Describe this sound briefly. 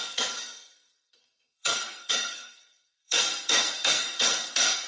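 Hammer blows on an angle grinder's housing clamped in a bench vise, meant to crack the case open.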